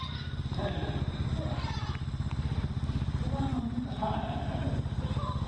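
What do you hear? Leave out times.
Trials motorcycle engine running at a steady idle with a fine, even pulse, under a person talking over it.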